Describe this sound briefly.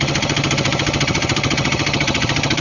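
Pneumatic cab lift pump on a Peterbilt cab-over truck switching on abruptly and running steadily, driving the hydraulic cylinders that raise the cab.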